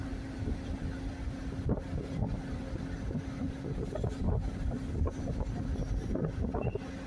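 Mobile crane's diesel engine running at a steady speed while hoisting a suspended load, a constant hum over a low rumble. Wind buffets the microphone.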